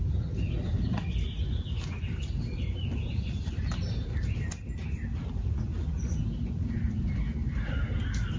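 Birds chirping over a steady low rumble, with two short high beeps near the end.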